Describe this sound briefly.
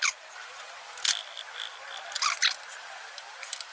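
Metal tools clicking, clinking and scraping on a French flathead V8's valve gear in short irregular clusters, as stuck valves are worked free.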